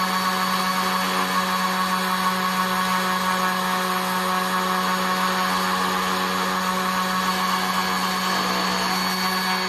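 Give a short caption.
Ridgid 18-volt cordless orbital sander running steadily, set upside down as a bench sander, with a small wooden block held against the spinning sanding disc. It gives a steady motor hum with a constant low tone throughout.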